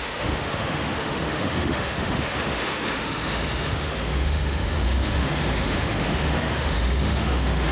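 Wind rushing over the microphone as a steady hiss while moving through floodwater, with a low engine hum that comes in about three seconds in and grows stronger.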